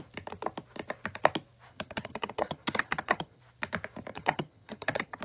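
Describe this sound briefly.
Mechanical keyboard with lubed switches and added foam being typed on, in runs of fast keystrokes broken by short pauses.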